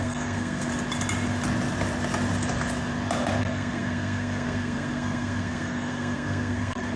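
Steady machine hum in a small room, with faint clicks of a wire balloon whisk working batter in a stainless steel bowl and one sharper tap of the whisk against the bowl about three seconds in.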